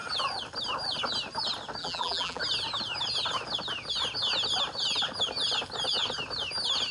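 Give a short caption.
Mixed farmyard poultry feeding.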